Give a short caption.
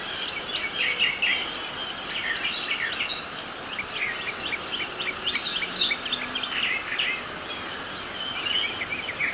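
Birds singing and calling.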